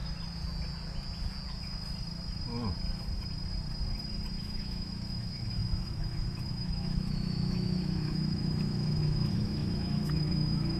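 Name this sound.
insect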